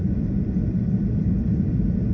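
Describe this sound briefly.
Jet airliner taxiing, heard from inside the cabin: a steady low engine drone and rumble.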